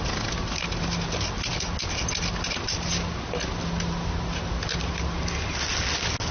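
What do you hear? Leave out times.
Scissors snipping through a sweater sleeve soaked in wet Portland cement, cutting an entrance hole: a scatter of irregular small clicks.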